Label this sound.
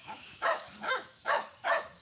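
dog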